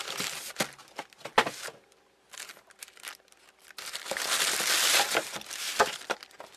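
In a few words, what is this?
plastic bag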